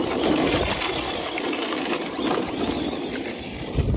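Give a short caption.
Arrma Mojave 4S RC short-course truck's brushless electric motor whining.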